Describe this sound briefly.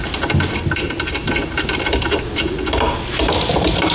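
Hand-fitting a metal bracket and its hex bolts under a motorcycle's tail: irregular clicks, taps and small rattles of metal parts.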